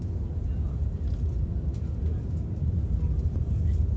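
Steady low rumble of a moving bus heard from inside the cabin: engine and road noise while it drives along.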